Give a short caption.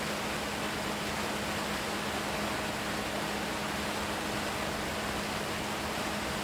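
Steady rush of air past the microphone in flight, an even wind noise with a steady low hum underneath.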